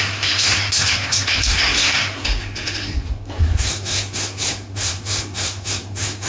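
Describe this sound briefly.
Aerosol spray-paint can hissing in quick repeated bursts as silver paint is sprayed onto a wooden table.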